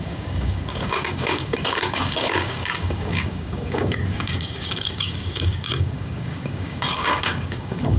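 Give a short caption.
Kitchen dishes and cutlery clattering: a quick run of clinks and knocks.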